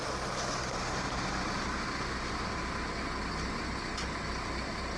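A heavy truck's engine running steadily at a distance, over a faint hiss of road noise, with a couple of faint clicks about a half and three and a half seconds in.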